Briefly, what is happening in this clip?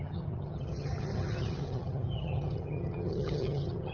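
Small birds chirping over and over in short high notes above a steady low outdoor rumble.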